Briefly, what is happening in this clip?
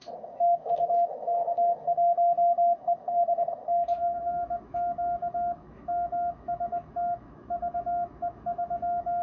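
Morse code from a Yaesu FTDX-10 HF transceiver: a steady mid-pitched CW tone keyed in dots and dashes at medium speed.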